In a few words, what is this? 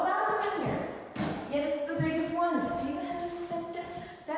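voice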